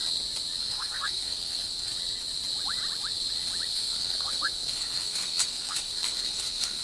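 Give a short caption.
Night ambience of a steady high-pitched insect chorus.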